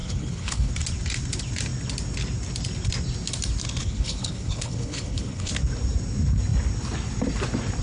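A ratchet tie-down strap on a stacked beehive being worked loose: scattered sharp clicks of the ratchet and hook, in small clusters, over a low steady rumble.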